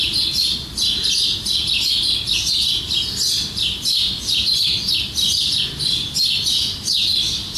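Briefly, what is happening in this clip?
A chorus of many small songbirds chirping and singing on a spring morning.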